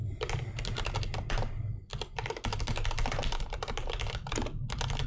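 Fast typing on a computer keyboard: quick runs of key clicks, broken by short pauses about one and a half seconds in and again near the end.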